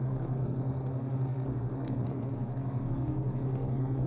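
Cream sauce simmering in a stainless steel pan, a soft crackling and bubbling over a steady low electrical hum from the cooker.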